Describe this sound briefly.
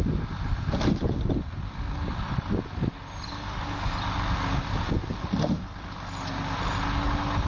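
Volvo timber lorry's diesel engine running and driving a Loglift 96S crane's hydraulics, its sound swelling and easing as the crane swings, with several sharp knocks of pulpwood logs striking together as the grapple loads them.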